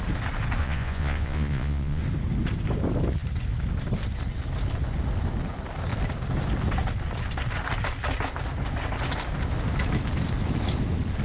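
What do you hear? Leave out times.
Wind rushing and buffeting over the microphone during a fast mountain bike descent, with the tyres crunching over loose dirt and rock and the bike rattling in many short clicks.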